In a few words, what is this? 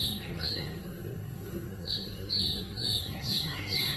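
bird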